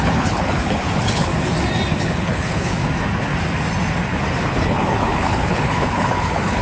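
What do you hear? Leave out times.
DART Kinki Sharyo light rail train running past at street level.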